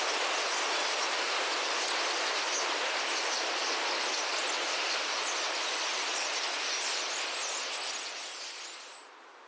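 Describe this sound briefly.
A huge flock of starlings swirling close by.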